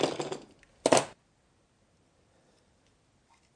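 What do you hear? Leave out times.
Hands handling the plastic rope rotor and starter rope of a chainsaw recoil starter on a metal workbench.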